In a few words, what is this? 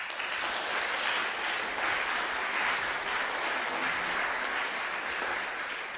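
applause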